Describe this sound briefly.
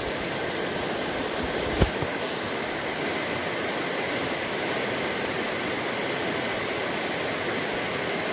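Steady rain falling on a swollen, fast-flowing muddy river and the leaves over it, a continuous even hiss mixed with the rush of the water.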